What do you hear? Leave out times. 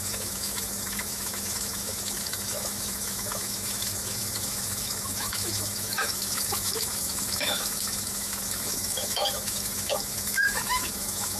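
Whole fish shallow-frying in hot oil in a metal wok: a steady sizzle.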